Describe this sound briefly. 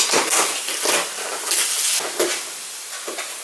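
A cardboard kit box being opened and handled by hand: scattered clicks, taps and rustles of the flaps and contents.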